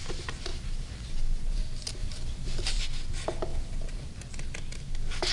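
Book pages rustling and turning, with light taps and clicks of books being handled on a wooden pulpit; a louder page rustle near the end.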